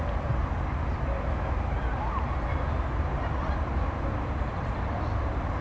Kazimierz, Kraków, Polska - Summer in the city
Summer afternoon at Wisła river bank. You can hear the city sounds in the distance.
Krakow, Poland